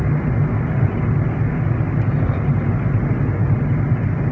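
Car driving on a road, heard from inside the cabin: a steady low rumble of engine and tyre noise.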